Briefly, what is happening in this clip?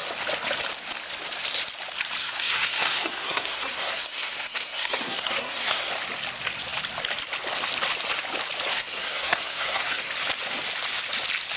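Water splashing and sloshing as springer spaniels swim and run through shallow lake water, in a steady irregular patter of small splashes.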